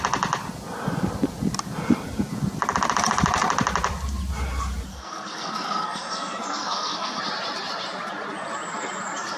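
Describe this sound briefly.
Downy Woodpecker drumming on a dead tree trunk.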